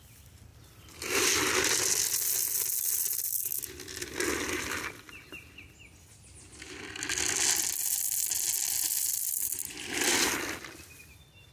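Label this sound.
corn rattling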